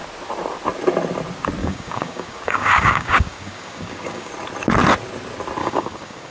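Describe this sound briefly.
Underwater scrapes, crunches and clicks of a freediver's gear and gloved hands against rock, heard through the camera housing.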